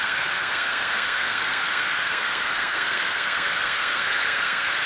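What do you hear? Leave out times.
T-Rex 600 radio-controlled helicopter in flight, heard through a camera mounted on its landing skid: loud, unvarying noise of the rotor and drivetrain with a steady whine.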